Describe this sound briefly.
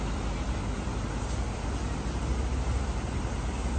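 Steady low rumble of outdoor background noise.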